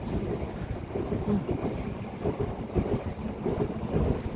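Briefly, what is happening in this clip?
Berlin U-Bahn train of the U5 running along the platform.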